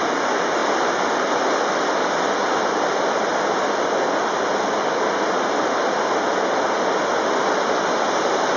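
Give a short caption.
River water rushing over rocks and riffles: a steady, even rush of moving water with no breaks.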